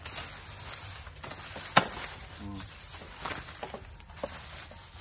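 Scattered knocks and crackles of bamboo culms being cut and handled, with one sharp knock about one and a half seconds in.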